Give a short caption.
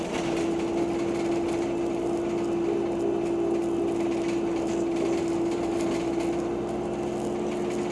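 Heuliez GX 137L city bus under way, heard from inside.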